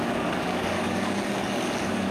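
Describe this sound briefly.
Engines of several old John Deere combines running together, a steady, unbroken drone with no crashes.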